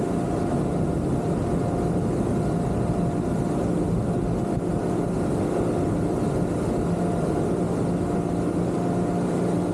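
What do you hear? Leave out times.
Twin Yamaha 250 outboard motors on a Kingfisher 3025 GFX running at a steady cruise, a constant engine hum with a held tone over a haze of noise.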